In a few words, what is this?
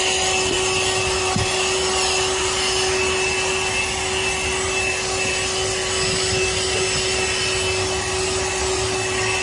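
handheld vacuum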